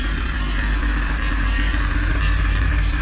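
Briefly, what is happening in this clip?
Battery-powered electric hair clippers running with a steady buzz while cutting short curly hair close to the scalp.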